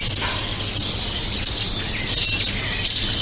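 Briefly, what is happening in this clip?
Many small birds chirping and singing in a busy dawn chorus over a steady high-pitched insect drone.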